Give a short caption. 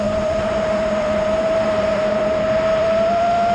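Brushless motors and propellers of an iFlight Nazgul Evoque F5 five-inch FPV quadcopter whining at a steady pitch in forward flight, over wind rush. The pitch sags slightly.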